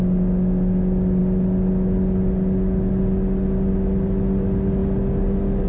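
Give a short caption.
Tuned VW Golf GTI Clubsport's EA888 turbocharged four-cylinder, fitted with a hybrid turbo and Milltek downpipe, pulling hard under full acceleration.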